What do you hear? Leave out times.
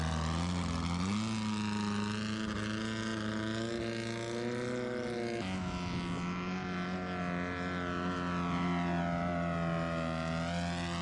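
Long-tail boat engine running, its pitch dropping and rising in steps several times as the throttle changes.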